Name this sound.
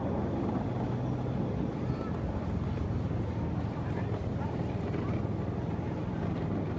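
miniature train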